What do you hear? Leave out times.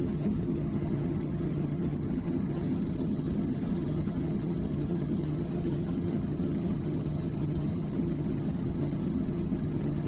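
Boeing 737 cabin noise heard from a window seat over the wing: engine and runway rumble on the takeoff roll, a steady low rumble with no change in pitch.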